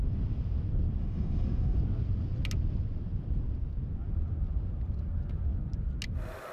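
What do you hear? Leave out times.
Wind buffeting the microphone outdoors, a loud steady low rumble, with faint distant voices now and then and two brief clicks.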